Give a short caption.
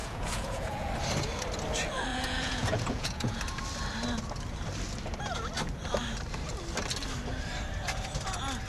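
A vehicle's engine and cabin give a steady low rumble, heard from inside the cab.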